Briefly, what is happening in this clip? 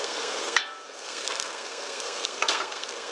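Mapo tofu sizzling steadily in a wok on a gas camp stove.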